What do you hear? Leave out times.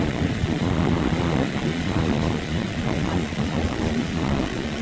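Rough surf breaking on a sandy shore: a steady rush of noise, heaviest in the low end.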